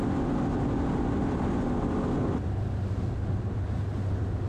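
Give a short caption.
Bass boat's outboard motor running at speed, with water rushing past the hull and wind on the bow-mounted microphone.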